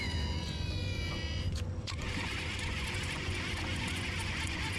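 Fishing reel spool whining as the lure is cast out, a thin whine falling in pitch as the spool slows. The whine stops after nearly two seconds, and a sharp click follows just after. A steady low hum and hiss run underneath.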